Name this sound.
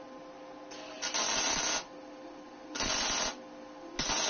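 hiss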